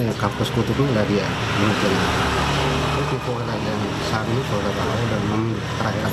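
A man speaking close to the microphone while a road vehicle passes in the background; its noise swells and fades over about two seconds in the middle, under the voice.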